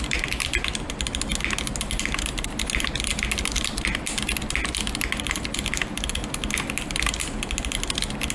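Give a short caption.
Steady fast typing on a freshly built Klippe T 60% custom mechanical keyboard with factory-lubed JWK switches: an unbroken stream of keystroke clacks, a typing test of the new build.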